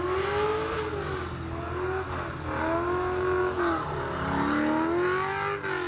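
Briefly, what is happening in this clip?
Ford Mustang doing donuts on wet pavement, its engine revving up and down over and over as the rear tyres spin.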